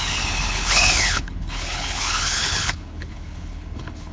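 Cordless power driver with a T15 Torx bit backing screws out of a dash panel, running in two bursts of about a second each, its motor whine rising and falling in pitch as the trigger is squeezed and let off.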